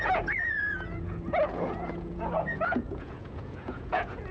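Greenland sled dogs (huskies) squabbling over meat, whining and yelping. A long, high, wavering whine comes in the first second, followed by a string of shorter yelps.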